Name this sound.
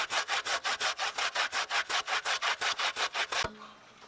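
box grater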